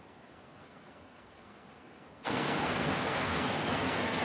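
Mountain stream rushing and splashing down a small rocky cascade, faint and distant at first, then loud and close from about halfway through.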